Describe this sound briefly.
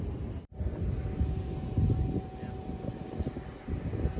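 Steady jet aircraft noise on an airport ramp: a continuous even whine with a thin steady tone over an uneven low rumble.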